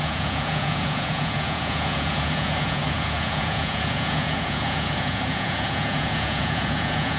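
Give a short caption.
Claas Lexion combine harvester at work cutting rapeseed.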